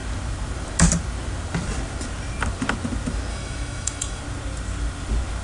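Computer keyboard and mouse clicks: one sharp click about half a second in, then several fainter scattered clicks.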